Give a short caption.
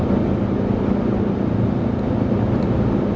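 Steady road and engine noise inside a car cruising at highway speed, with a low, even hum that does not change.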